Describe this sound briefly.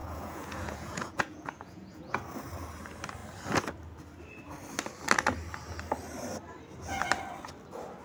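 Pencil scratching and rubbing on paper as lines are drawn and the eyes are shaded in, with sharp clicks here and there.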